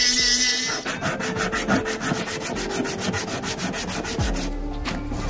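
A rotary tool's burr whines as it grinds a brass hex-nut ring for about the first second. Then the brass ring is rubbed back and forth on a sheet of emery paper in quick, even strokes.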